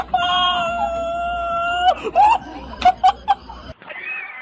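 A person screaming: one long, steady, high-pitched scream of about two seconds, then a string of short yelps. Near the end comes a brief rising-and-falling call.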